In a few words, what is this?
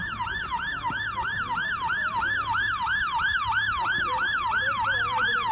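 fire engine siren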